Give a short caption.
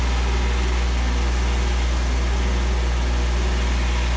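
Truck engine running steadily.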